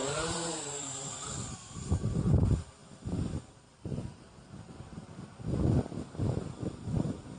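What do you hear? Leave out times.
Brushed motors of a Kmart Stunt X8 quadcopter, a Syma X8 clone, spooling up as it lifts off.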